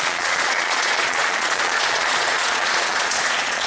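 Audience applauding: a crowd clapping steadily, dying down near the end.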